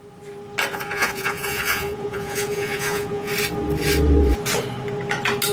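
Bottom bracket cup being screwed by hand into a bicycle frame's threaded shell: a faint, irregular run of small metal scraping and clicking sounds as the threads turn, with a soft low bump about halfway through.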